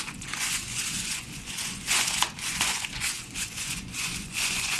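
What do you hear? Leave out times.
Thin clear plastic air-pillow film crumpled and handled by hand: a continuous, irregular crinkling and crackling.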